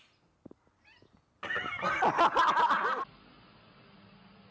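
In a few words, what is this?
cat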